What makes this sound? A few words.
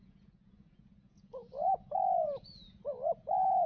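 dove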